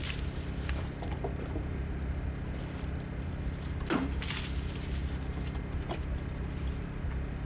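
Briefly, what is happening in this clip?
A small engine-driven water pump running steadily with a low hum.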